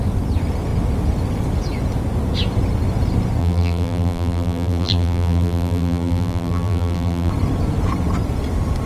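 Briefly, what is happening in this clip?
Outdoor background.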